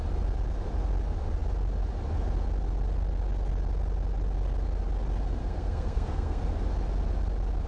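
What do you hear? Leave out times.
Tugboat's diesel engines running steadily: a loud, unchanging low rumble mixed with rattling vibration noise from a camera mounted where the engines shake it.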